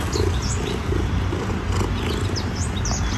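Domestic cat purring, a steady low rumble.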